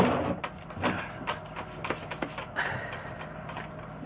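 Old weathered wooden door being pushed open, with scattered knocks and scrapes of steps and loose debris, and a brief faint creak about three seconds in. A voice trails off at the very start.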